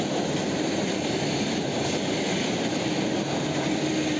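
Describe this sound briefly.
EP2D suburban electric train running past at close range, with a steady rumble of wheels on rails and a motor whine that falls in pitch.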